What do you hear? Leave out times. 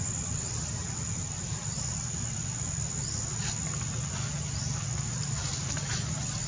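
Forest insects droning with one steady high-pitched tone, over a low rumble, with faint short chirps now and then.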